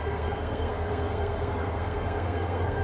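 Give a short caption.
KTM diesel passenger train idling while stopped.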